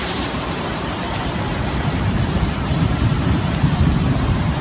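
Steady rushing noise of flash floodwater streaming down a flooded street, with a deeper rumble swelling around the middle.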